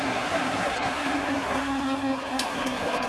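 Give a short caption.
Historic FVV prototype articulated tram running past with a steady motor hum that drops slightly in pitch as it goes by, over the hiss of car tyres on a wet road.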